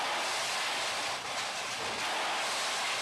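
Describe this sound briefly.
Hydrodemolition robot's ultra-high-pressure water jet blasting into a reinforced-concrete wall: a loud, steady hiss that does not let up.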